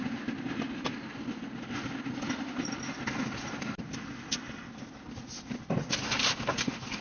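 Knocks and clicks from a white flat-pack IKEA furniture frame being handled during assembly, then a louder run of scraping and bumping about five and a half seconds in as the frame is tipped over. A steady low hum runs underneath.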